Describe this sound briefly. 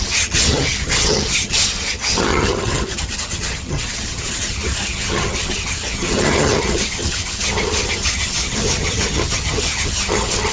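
Fingertips and palms rubbing and scratching short buzz-cut hair on a scalp, close to the microphone. It makes an irregular, bristly rasping hiss with small crackles and occasional louder scrapes.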